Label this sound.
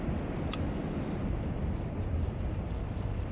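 engine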